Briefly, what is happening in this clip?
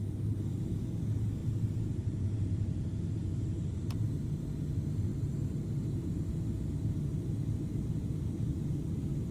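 Cabin noise inside a Boeing 777-300ER descending to land: a steady low rumble of engines and airflow.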